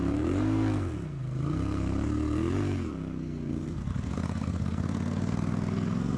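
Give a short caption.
Side-by-side UTV engine revving as it crawls up a rock ledge, its pitch rising and falling again and again as the throttle is worked.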